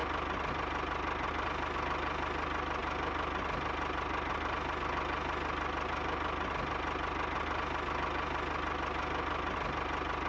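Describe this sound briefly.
Tractor engine running steadily, with a fine rapid knock in its low end.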